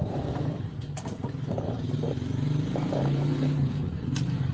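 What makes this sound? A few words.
engine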